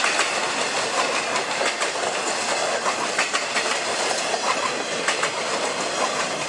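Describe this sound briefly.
A CSX intermodal freight train's double-stack container well cars rolling past in a steady rush of noise, the wheels clacking over the rail joints throughout.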